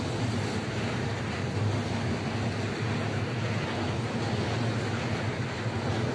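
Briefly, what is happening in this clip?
Container freight train passing close by: the wheels of the loaded container flat wagons rolling along the rails in a steady, loud, continuous rumble and rattle.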